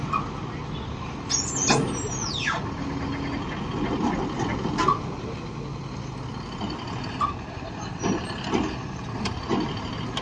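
Heavy diesel engine running steadily, from the hydraulic crane or truck at an overturned-truck recovery, with a high squeal that falls sharply in pitch about one and a half seconds in and a few short knocks.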